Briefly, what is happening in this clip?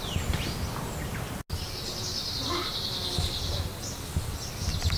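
Birds singing in woodland.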